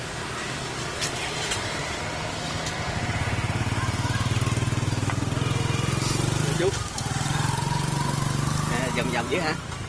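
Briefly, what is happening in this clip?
Road traffic passing close by: engine sound swells and fades several times as vehicles go past, with a short horn toot.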